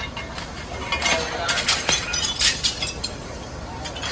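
Window glass breaking and shattering: a run of sharp crashes and clinking pieces, over a steady low rumble.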